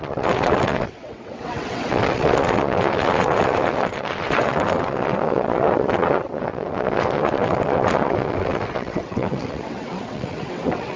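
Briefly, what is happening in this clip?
Sea surf washing and breaking into a rocky inlet, rising and falling in surges, with wind buffeting the microphone.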